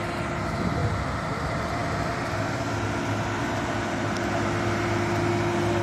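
Dynapac asphalt paver's diesel engine running steadily with a constant hum as the tracked paver creeps forward laying asphalt, growing a little louder near the end.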